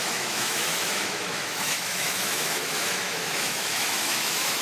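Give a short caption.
Engines of several demolition derby cars running and revving at once, their rising and falling pitches overlapping in a loud, continuous wash of noise.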